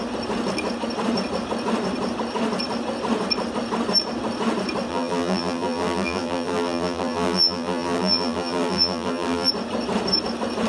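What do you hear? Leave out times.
Metal lathe running with a thread tap in the chuck hobbing teeth into a free-turning metal gear blank: a steady machine hum with cutting noise.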